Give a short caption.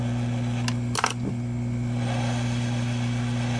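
Hot air rework station blowing on the PMIC to melt its solder so the chip can be lifted: an even air hiss over a steady electrical hum.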